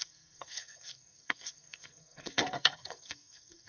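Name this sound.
knocking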